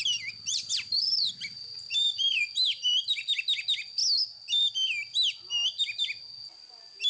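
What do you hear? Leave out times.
Oriental magpie-robin singing: fast, continuous runs of varied sweeping whistles and chirps, broken by brief pauses. A thin, steady high-pitched tone runs underneath.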